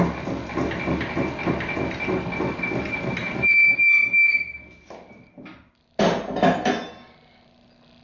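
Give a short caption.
A stainless-steel 50-litre planetary mixer being handled with its motor off. There is one metal clank.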